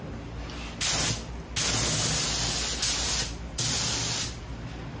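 Compressed-air paint spray gun hissing in four bursts, each starting abruptly as the trigger is pulled: a short one about a second in, a longer one of just over a second, then two more short ones.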